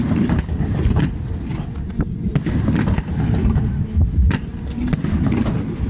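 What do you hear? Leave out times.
Aerial fireworks display: many bangs of shells bursting overhead in quick, irregular succession over a constant low rumble.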